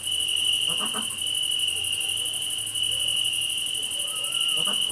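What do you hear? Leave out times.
Crickets chirping in a summer night chorus: a steady high trill that swells and fades in regular pulses, over a continuous higher-pitched hiss of insects.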